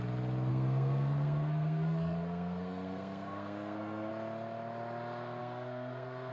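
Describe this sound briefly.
Jeep Wrangler's V6 through a Flowmaster American Thunder cat-back exhaust with an HP2 muffler, accelerating with the exhaust note rising steadily.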